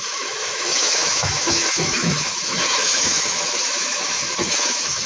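Water poured into a pot of hot oil and fried onion-tomato masala, hissing and sizzling hard as it hits the oil and throws up steam. The sizzle grows louder about a second in and keeps up steadily.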